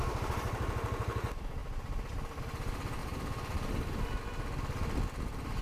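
Street noise: a steady low rumble of road traffic mixed with wind buffeting the microphone. The higher part of the sound drops away abruptly about one and a half seconds in.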